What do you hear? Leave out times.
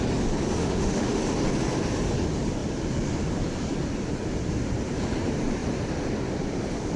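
Shore-break surf washing up the beach, with wind rumbling on the microphone.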